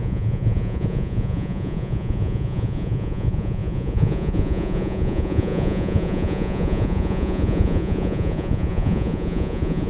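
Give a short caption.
Kawasaki Z900's 948cc inline-four engine running at a steady cruise under wind rush.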